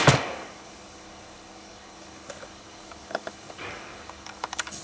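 Two loud knocks in quick succession, then scattered soft clicks and a brief rustle from handling objects.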